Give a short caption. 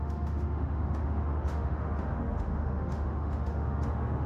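Rail-yard background sound: a steady low drone with a rushing noise over it and scattered faint clicks, without clear change.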